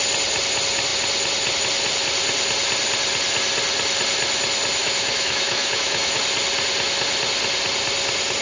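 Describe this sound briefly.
Horizontal belt grinder running with a worn 400-grit belt over a small wheel, grinding the half stop on a pocket-knife blade's tang.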